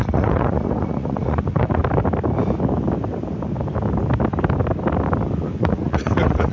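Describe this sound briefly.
Wind buffeting the microphone of a camera fixed to a SlingShot ride capsule as it swings high in the air: a loud, steady rush broken by many small pops.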